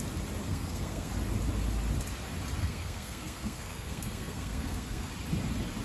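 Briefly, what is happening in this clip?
Heavy rain pouring down on roofs and a wooden balcony during a thunderstorm.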